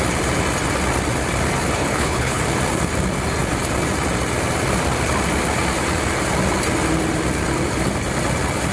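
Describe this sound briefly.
Motorcycle engines running in slow, bunched-up traffic: a steady low drone with no let-up.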